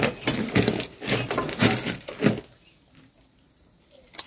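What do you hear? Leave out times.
Dumplings crackling in hot oil in a pan over a wood fire.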